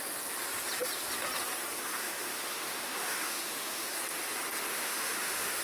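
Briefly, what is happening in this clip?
Steady buzzing of many honeybees crawling and flying around the opened nuc and its lid.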